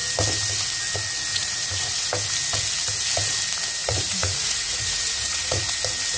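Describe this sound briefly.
Ground chilli spice paste sizzling in hot oil in an aluminium wok, stirred with a metal spatula that scrapes and ticks against the pan.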